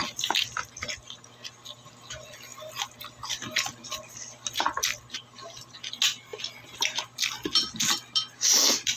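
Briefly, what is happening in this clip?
A person chewing and crunching food close to the microphone, with wet mouth clicks and smacks: eating lechon with cucumber and lettuce.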